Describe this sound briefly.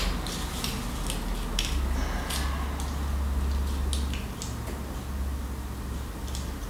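Scattered light clicks and taps of a metal rifle cartridge being handled: picked up from the table and fitted into a caliper to measure its overall length. A low steady hum runs underneath.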